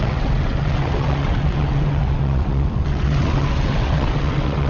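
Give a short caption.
Small waves washing onto a sandy shore, the wash swelling now and then, over a steady low rumble of wind on the microphone.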